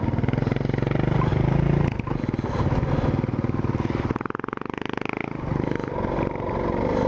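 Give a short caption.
Single-cylinder dual-sport motorcycle engine pulling up a rocky dirt climb, the throttle rising and falling, with clatter from the bike over the rocks.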